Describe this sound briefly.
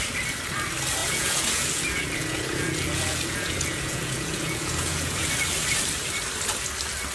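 A thin stream of water falling and splashing, with water poured out of a plastic basin and splashing down a few times.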